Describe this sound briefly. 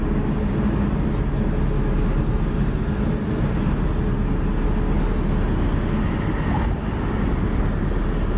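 Tugboat's diesel engines running steadily, a low drone heard on the tug's own deck over a hiss of wind and sea.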